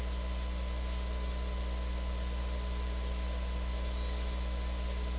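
Steady low electrical hum with a few faint steady tones above it, unchanging throughout; nothing else stands out.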